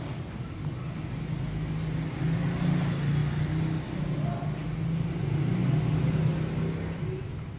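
Steady low rumbling hum with a rushing noise over it, growing louder a second or two in and easing off near the end.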